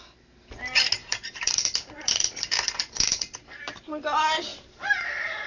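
A couple of seconds of dense crackling and clattering, then short cries in a person's voice.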